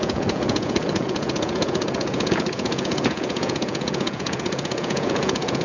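Bamboo train (norry) running along the rails: its engine runs steadily under a rapid, continuous clatter of the platform and wheels over an old track that had gone unused for years.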